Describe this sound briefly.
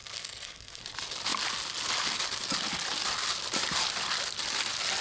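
Thin plastic food-prep glove crinkling and rustling as a hand mixes raw fish pieces with ginger and seasoning in a ceramic bowl, with a few light clicks.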